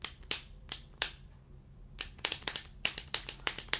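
Click mechanism of a By Terry click-stick lip pen being clicked repeatedly to push the product up. A few separate clicks, a pause of about a second, then a quicker run of clicks, about five a second.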